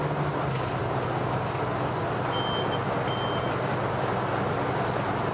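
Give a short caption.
Inside a Sunwin city bus under way: steady engine drone and road noise. The engine note steps up or down in pitch a few times.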